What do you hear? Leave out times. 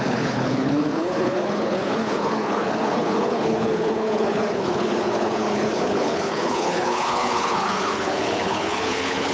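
Several DII midget race cars running together on a dirt oval, their engine notes overlapping and repeatedly rising and falling in pitch as the cars accelerate and back off through the laps.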